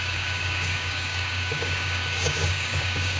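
Steady low hum with a few faint scrapes and light taps of a plastic palette knife scooping texture paste from a foam plate and smearing it onto the canvas.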